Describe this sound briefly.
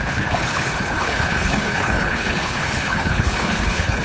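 Motor on an inflatable kayak running under way, a steady faint high whine over water splashing against the hull and wind rumbling on the microphone.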